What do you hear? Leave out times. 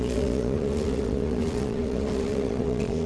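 A steady, faint electrical-sounding hum of two held tones, with a few faint soft taps.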